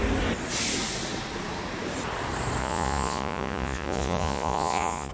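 Road noise heard while riding a bicycle in traffic: a steady rumble and hiss of passing motor vehicles and air movement, with a faint engine hum in the middle and a brief break near the end.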